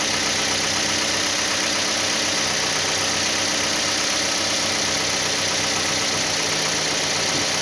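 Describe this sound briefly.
A steady engine idling sound, standing in for the cardboard toy bus's engine.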